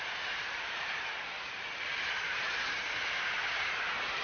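Intercity passenger coaches rolling past on the rails: a steady, loud rushing hiss of wheels on track.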